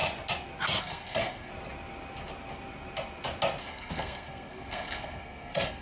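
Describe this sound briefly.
Scattered small metal clicks and clinks of a bolt, nut and hand tools being handled against the steel frame of an Earthway garden seeder during assembly.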